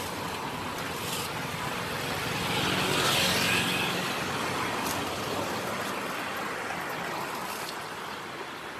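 Street traffic noise, with one motor vehicle passing close, loudest about three seconds in, then fading.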